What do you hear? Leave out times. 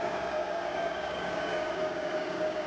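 Chassis dyno rollers and the truck's drivetrain spinning down after a pull.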